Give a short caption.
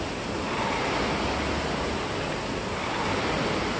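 Air-resistance rowing machine's flywheel fan whooshing steadily, the rush swelling with each pull of the stroke during a hard row.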